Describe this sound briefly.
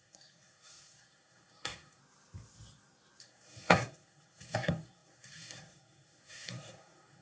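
Kitchen knife on a bamboo cutting board.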